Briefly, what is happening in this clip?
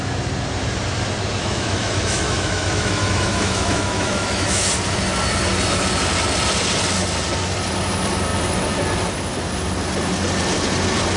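Union Pacific diesel freight locomotives approach and pass close by, their engines running with a low steady drone that grows louder.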